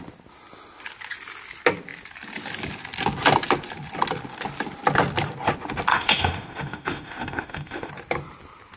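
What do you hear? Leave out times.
Handling noise of plastic wiring plugs being fitted onto a gas burner control box: irregular rustling and small clicks.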